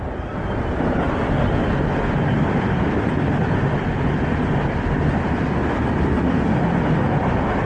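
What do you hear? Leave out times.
Express passenger train hauled by a WAP-7 electric locomotive passing through at speed.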